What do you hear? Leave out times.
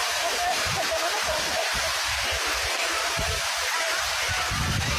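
Steady rush of water from the Magic Fountain of Montjuïc's large jets, with wind rumbling irregularly on the microphone.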